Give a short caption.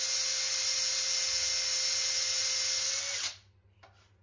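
Makita 18V cordless drill boring a hole into a milling machine's cast-iron column. The motor runs at a steady whine in three long runs with short pauses between them, and its pitch rises slightly just before each stop.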